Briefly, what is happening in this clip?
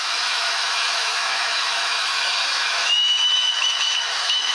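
LNER A3 Pacific steam locomotive Flying Scotsman moving slowly with a steady hiss of escaping steam.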